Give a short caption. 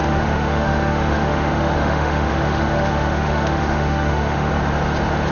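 Honda ST1300 Pan European motorcycle's V4 engine running at a steady cruise, a level drone mixed with riding noise, with no change in pitch or loudness throughout.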